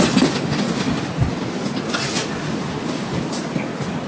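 A shoulder bag with a metal chain strap tossed onto a bed, its hardware clicking twice as it lands, followed by a few faint footsteps.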